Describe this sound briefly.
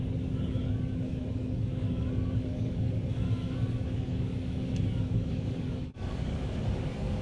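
John Deere 9500 combine harvester running under load, its engine and threshing machinery giving a loud, steady drone.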